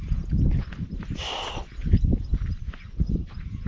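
Footsteps on dry, bare soil as the person carrying the camera walks, heard as irregular low thumps, with a brief hissing rustle about one and a half seconds in.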